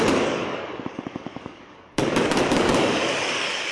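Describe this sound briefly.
Consumer firework cake of 1.2-inch (30 mm) shots, its last shots going off.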